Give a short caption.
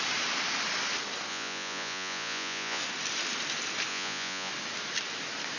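Steady, even roar of heavy typhoon-swell surf breaking on the beach, with a few faint ticks.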